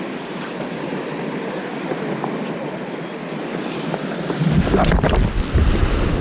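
Small waves washing up on a sandy beach under a steady wash of wind. About five seconds in, a brief loud whoosh is followed by low rumbling wind buffeting on the microphone while the surf-casting rod is raised.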